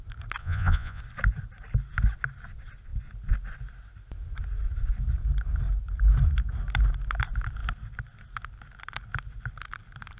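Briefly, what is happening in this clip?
Strong wind buffeting a GoPro Hero3's microphone.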